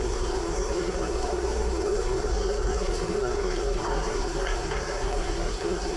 Severodvinsk, Russia - conditioner in the backyard shop Majak
conditioner in the backyard shop Majak
recorded on zoom h4n + roland cs-10em (binaural recording)
Кондиционер во дворе магазина "Маяк"